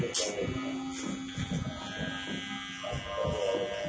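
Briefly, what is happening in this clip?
Cordless electric hair trimmer buzzing as it edges the hairline around the ear.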